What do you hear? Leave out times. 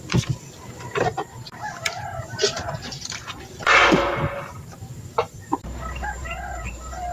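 Desk items being handled and set down.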